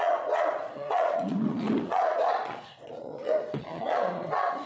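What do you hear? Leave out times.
A dog barking repeatedly in a run of short barks.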